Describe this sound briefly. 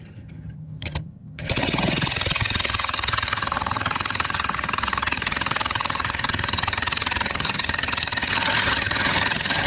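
Jackhammer chiselling into a shale rock face, running almost continuously.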